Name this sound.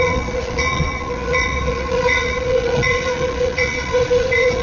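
train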